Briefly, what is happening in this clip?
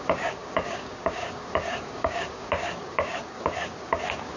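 Steel plane iron from a Stanley Bailey No. 5 being rubbed back and forth by hand on a diamond sharpening plate.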